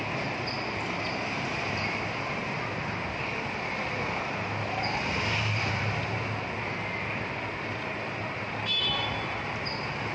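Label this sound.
background noise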